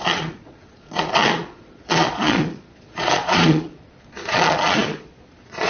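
Knife slicing blanched spinach on a wooden cutting board: six rasping cuts about a second apart, each a pair of quick back-and-forth strokes scraping the board.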